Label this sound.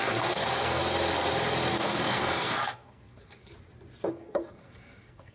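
power drill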